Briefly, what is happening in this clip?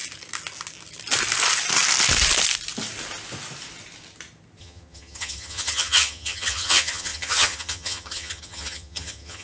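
Foil trading-card pack wrappers (Panini Mosaic basketball) crinkling and tearing as they are ripped open by hand, in a run of short crackly bursts.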